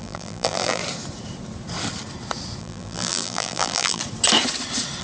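Paper rustling and pencil scraping as a cardstock square is traced and moved on a sketchbook page, in several short swishes, followed by a sharp click about four seconds in.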